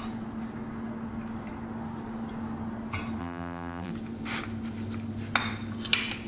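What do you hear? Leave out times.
Chef's knife mincing garlic on a wooden cutting board.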